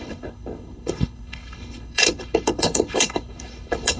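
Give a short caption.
Steel wrenches clinking and clicking against the hex nuts of a door frame's threaded height-adjustment bolt, in scattered bursts as the nuts are loosened and turned.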